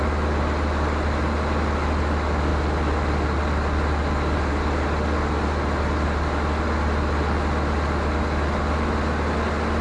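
Luscombe 8A light aircraft in steady cruise, heard from inside the cabin. The engine and propeller make a constant low hum with even airflow noise over it, with no change in power.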